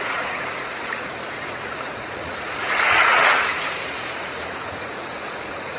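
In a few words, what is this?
ocean waves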